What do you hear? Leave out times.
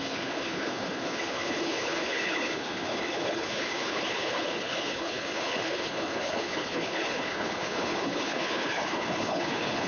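Double-stack intermodal well cars of a freight train rolling past, a steady noise of steel wheels on rail with thin high wheel squeals coming and going.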